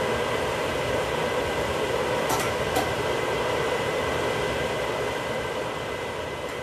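Gas stove burner flame running steadily, a constant rushing hiss, with two light clicks a little after two seconds in; it eases off near the end.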